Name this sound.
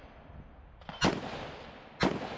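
rifle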